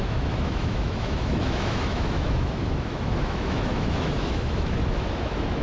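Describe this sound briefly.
Heavy Atlantic surf breaking on a rocky shore: a continuous rush of churning foam that swells into brighter hissing surges each time a wave breaks.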